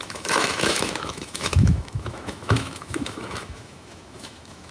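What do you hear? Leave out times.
Baseball trading-card pack wrapper crinkling and tearing as it is opened by hand, in scattered short bursts with quieter pauses between.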